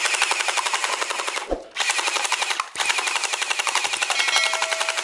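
Uzi-style gel blaster firing on full auto in three bursts, a rapid, even rattle of shots, with short breaks about two and three seconds in.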